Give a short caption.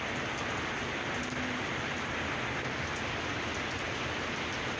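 Steady rain falling on wet pavement, an even continuous patter.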